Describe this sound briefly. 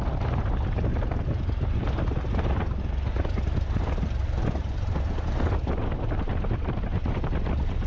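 A single-engine light airplane's engine and propeller running steadily while taxiing, heard from inside the cabin.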